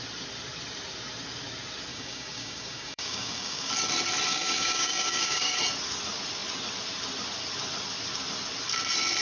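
A 2x72 belt grinder running at about 30% power on its 12-inch contact wheel. A G10 knife handle scale is pressed against the belt twice, each pass a harsh grinding sound of about two seconds: one a little before halfway, one near the end.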